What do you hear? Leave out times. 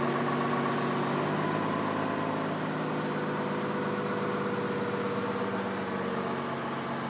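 TURBOPELLET pneumatic pellet-loading machine running steadily, its motor-driven blower making an even hum whose pitch shifts a little a few times.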